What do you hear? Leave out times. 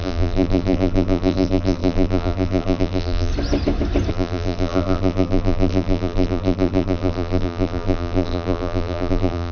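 Air compressor of a standing Tobu 6050-series electric train running with a fast, even pulse, shaking the crew-compartment door so that it rattles in time with it.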